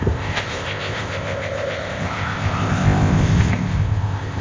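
2013 Range Rover's engine pulling under load as the SUV works through a sandy off-road rut. The revs climb with a faint rising whine, swelling to the loudest point about three seconds in, then easing off.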